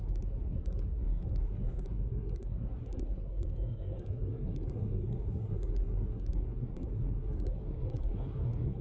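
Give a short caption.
Car travelling on the road, heard from inside the cabin: a steady low rumble of engine and tyres.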